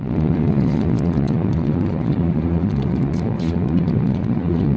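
Steady low rumble of a jet airliner cabin in cruise flight, with a few faint ticks on top.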